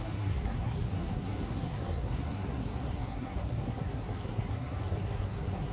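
Steady low outdoor rumble, with a few faint, short high bird chirps between about one and three seconds in and again near five seconds.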